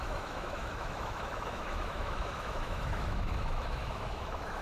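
Water running steadily through a small beaver dam of sticks and logs, with wind rumbling on the microphone.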